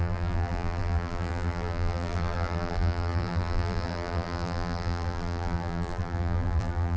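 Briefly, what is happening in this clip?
Steady low rumbling noise with a fainter hiss above it, even throughout, with no distinct events standing out.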